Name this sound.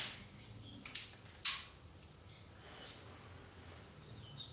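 cricket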